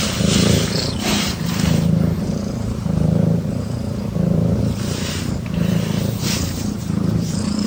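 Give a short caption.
Domestic cat purring close up, a steady low purr that swells and fades with each breath.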